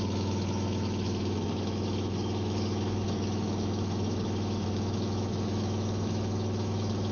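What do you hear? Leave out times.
Shelby GT350-style 1960s Ford Mustang fastback's V8 idling steadily.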